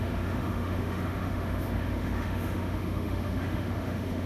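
Plastic hamster wheel spinning fast under a running hamster: a loud, steady whirring rumble with a low hum, starting suddenly a moment in.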